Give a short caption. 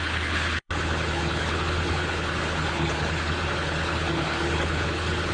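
The 7.3-litre V8 diesel engine of a 2000 Ford F350 Super Duty idling steadily.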